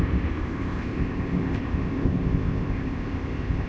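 Nissan Primastar van's engine running, heard from inside the cabin as a steady low rumble.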